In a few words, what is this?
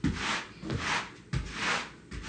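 broom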